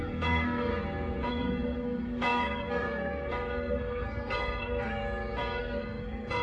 Stoppenberg, Essen, Deutschland - essen, stooenberg, st. nikolaus church, bells
An der St, Nikolaus Kirche. Die 12 Uhr Stundenglocke und anschließend das lange 12 Uhr Geläut gepaart mit den Glocken der unweiten Thomaskirche. Gegen Ende Anfahrt und Parken eines getunten Pkw's.
At the St. Nikolaus Church. The sound of the 12 0 clock hour bell plus the bells of the nearby Thomas church. At the end he sound of a tuned car driving close and parking.
Projekt - Stadtklang//: Hörorte - topographic field recordings and social ambiences
Essen, Germany, 29 April 2014, 12:00